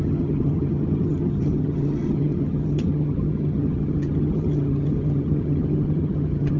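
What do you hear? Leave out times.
Steady low cabin rumble of an Airbus A320-232 in flight, the mixed roar of airflow and its IAE V2500 turbofan engines heard from a window seat, as the airliner descends toward landing.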